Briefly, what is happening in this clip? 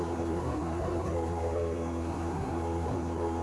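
Cessna 172's piston engine and propeller droning steadily in flight, heard from inside the cabin as a constant low hum with an even stack of higher tones.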